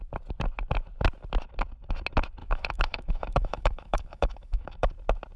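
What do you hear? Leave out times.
A dog running with a camera strapped to its body.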